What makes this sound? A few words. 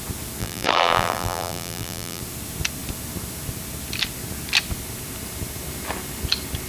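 handgun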